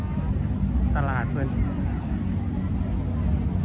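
A steady low rumble, wind buffeting the handheld microphone, runs under the faint chatter of a large outdoor crowd. A voice speaks briefly about a second in.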